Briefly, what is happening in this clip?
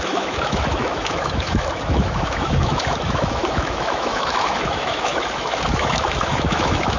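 Small waves lapping and gurgling against shoreline rocks, a steady wash with irregular low thumps.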